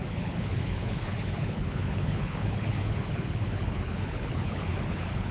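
Steady road-traffic noise, a low rumble without breaks.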